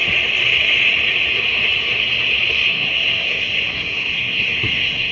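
Freight train cars rolling past: a steady hiss and rumble of steel wheels on rail, with a faint knock about four and a half seconds in.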